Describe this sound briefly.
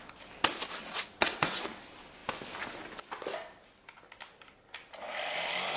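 A hook-and-loop sanding disc is pressed and patted onto a sander's pad, giving a few taps and rustles.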